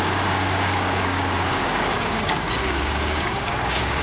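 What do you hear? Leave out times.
Komatsu crawler bulldozer's diesel engine running under load as it pushes soil.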